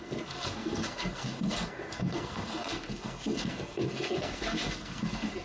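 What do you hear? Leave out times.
Small dogs chasing their own leashes: dog vocal sounds over many quick clicks and knocks.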